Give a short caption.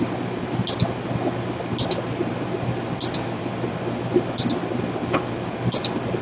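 Computer mouse clicking.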